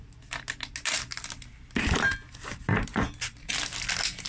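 Irregular rustling and crinkling of packaging being handled close by, with a few small knocks and clicks.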